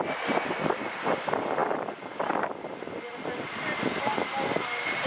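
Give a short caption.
An airliner's engines running as it passes, a steady high whine over a rushing noise, with storm-wind gusts buffeting the microphone in repeated knocks.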